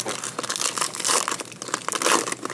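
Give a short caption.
Foil wrapper of a Bowman Chrome football card pack crinkling and tearing as it is ripped open by hand.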